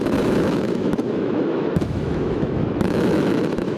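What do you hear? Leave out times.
Multibreak aerial fireworks shells bursting in rapid succession, mixing colour breaks with sharp salute reports.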